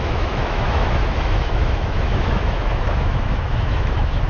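Wind buffeting the microphone over steady sea surf washing in.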